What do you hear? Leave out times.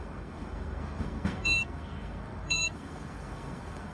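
Keypad beeps from a DIGITEN water flow quantitative controller as its buttons are pressed to set the dose.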